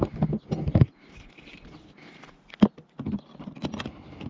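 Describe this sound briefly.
Hands handling a small rope pulley and its metal hook while fitting them to a jet ski trailer's winch post.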